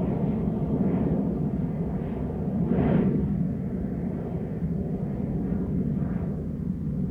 El Prat de Llobregat, Espagne - Llobregat - Barcelone - Espagne - Entre la plage et la piste de décollage.
Llobregat - Barcelone - Espagne
Entre la plage et la piste de décollage.
Ambiance.
ZOOM F3 + AKG C451B